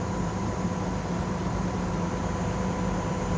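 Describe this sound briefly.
Fire engine's engine running steadily in pump gear, driving its fire pump: a constant drone with a steady hum that does not change.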